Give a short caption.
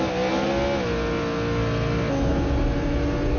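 Two race cars, a supercharged V8 Dodge Charger and a Toyota Supra, accelerating hard side by side. The engines rev up and drop back at several gear changes, over tyre squeal as they launch.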